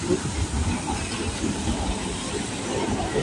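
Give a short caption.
Steady hiss of drizzling rain and traffic on a wet city road.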